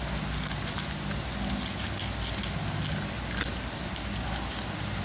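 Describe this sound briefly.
Cats chewing dry kibble.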